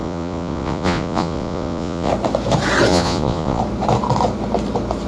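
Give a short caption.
Plastic takeaway food containers being handled and set down on a tabletop.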